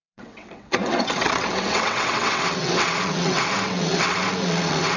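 Tractor engine being started with the key: a brief starter crank, then the engine catches about a second in and runs steadily with a low, slightly wavering hum, its exhaust stack puffing black smoke.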